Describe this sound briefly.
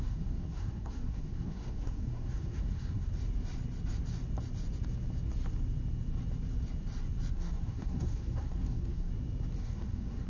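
A drawing tool scratching and rubbing on paper in many short strokes.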